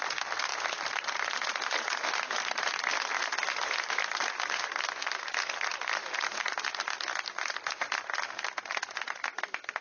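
A crowd applauding with dense, fast hand clapping that cuts off suddenly near the end.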